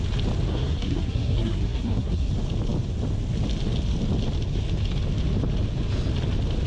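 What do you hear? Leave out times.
Steady wind buffeting the microphone of a GoPro carried on a moving gravel bike, a loud low rumble, with tyre noise and faint scattered ticks from the bike underneath.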